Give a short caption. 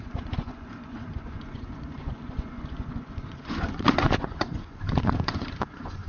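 Electric scooter rolling along a paved path.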